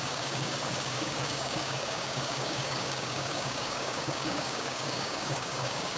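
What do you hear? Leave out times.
Shallow, rocky woodland creek trickling and gurgling over stones in a faint, steady wash.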